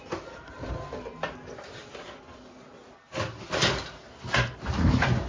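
Plastic-bagged amplifier circuit boards being handled over a cardboard box: crinkling bags and light clicks and knocks. It is sparse at first, then a quick run of louder rustles and knocks comes in the last two seconds or so.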